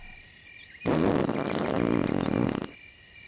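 A loud, rough animal growl lasting about two seconds, starting about half a second in, given as the voice of the razorback hog idol, over steady cricket chirping.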